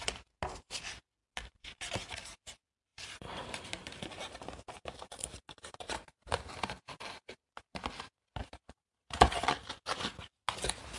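Paper and card being handled on a craft desk: short rustles and scrapes broken by brief gaps, with a few sharper, louder ones near the end.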